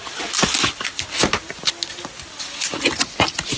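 Plastic DVD cases being handled and shifted on a wooden shelf: light, irregular clicks and knocks, a dozen or so scattered over a few seconds.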